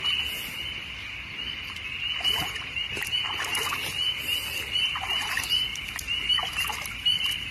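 A chorus of frogs calling all around: a steady, high-pitched peeping that fills the background, with a few faint rustles and clicks.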